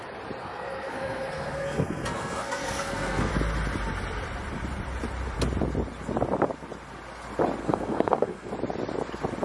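Car cabin noise while riding: steady engine and road rumble with some wind noise, the low rumble growing heavier from about two and a half seconds in.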